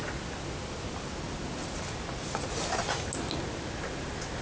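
Mostly quiet, with faint rustles and a light sharp click just over three seconds in, from a shrink-wrapped TDK D60 plastic cassette being turned over in the fingers.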